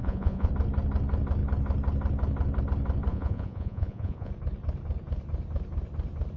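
Narrowboat engine running with an even, rapid beat as the boat cruises. About three and a half seconds in it becomes quieter and the steady low hum under the beat drops away.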